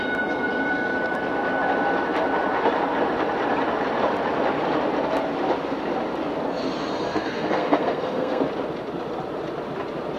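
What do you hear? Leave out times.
Electric streetcar running along its rails.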